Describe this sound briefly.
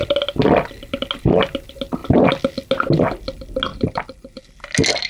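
A person gulping an iced drink from a glass mug, close-miked.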